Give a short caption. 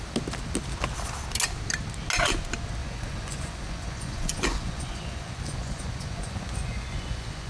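Twig fire in a small folding wood-burning stove, crackling with scattered sharp pops.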